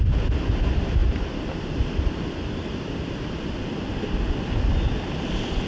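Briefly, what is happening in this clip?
Wind buffeting the camera's microphone in irregular low rumbling gusts, the "horrible noises" of wind in the microphone.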